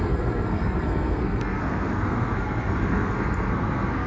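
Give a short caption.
Airliner cabin noise: the steady, low rumble of the jet engines and rushing air heard inside the passenger cabin.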